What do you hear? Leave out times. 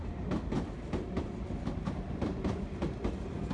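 Sotetsu electric commuter train passing close by.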